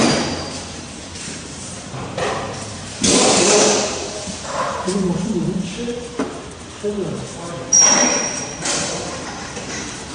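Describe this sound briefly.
Indistinct speech.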